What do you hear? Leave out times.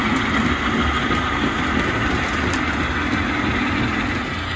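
Model freight train running along layout track: a steady rumble of rolling wheels and locomotive motors.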